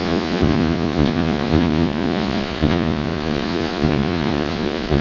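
Boots of a large column of soldiers marching in formation on asphalt: a dense, steady tramp with scattered louder thuds.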